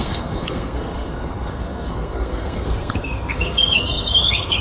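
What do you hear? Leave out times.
Birds singing outdoors.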